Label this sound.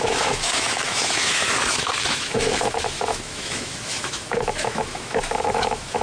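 packaging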